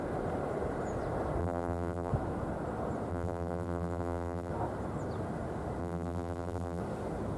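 Steady rushing wind noise on the microphone, with two faint, brief high bird chirps, one about half a second in and one about four and a half seconds in.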